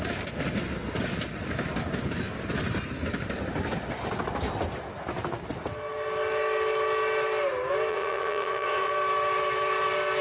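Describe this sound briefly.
A Durango and Silverton K-28 narrow-gauge steam train passing close, its exhaust and wheels clattering loudly.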